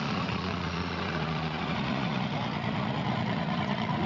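A pro stock pulling tractor's turbocharged diesel engine running hard and steady under heavy load as it drags the sled down the track.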